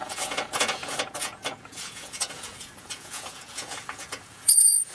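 Small metal clicks and rattles as a speed nut on an exhaust heat-shield stud is turned off by hand, rapid at first and then sparser. Just before the end comes a short, loud, high-pitched ringing sound.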